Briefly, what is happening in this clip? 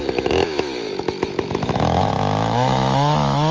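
Two-stroke chainsaw cutting a tree's face notch.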